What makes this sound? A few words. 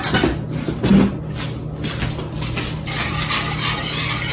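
whisk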